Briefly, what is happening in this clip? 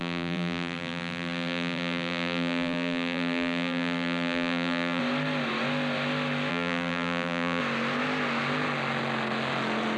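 Modified pulling tractor's engine at full throttle under load on the sled.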